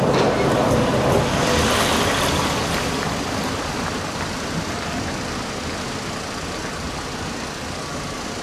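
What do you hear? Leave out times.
A red articulated tram passing close by.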